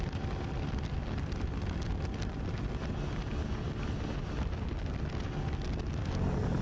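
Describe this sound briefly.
Motorcycle engine running at a steady cruise while riding, with wind rushing over the microphone.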